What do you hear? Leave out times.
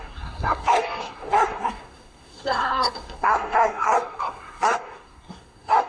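A dog barking repeatedly in quick bursts of several barks, with short pauses between the bursts.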